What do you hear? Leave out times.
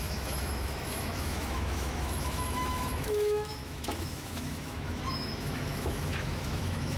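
Street traffic: a steady low engine rumble.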